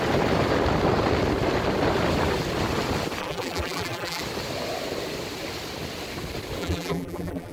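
Heavy rain pouring down in a thunderstorm, with gusting wind buffeting the microphone. Near the end the rush thins and drops for a moment.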